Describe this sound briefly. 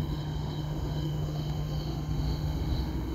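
Crickets chirping in a steady, even rhythm of repeated pulses, over a constant low hum.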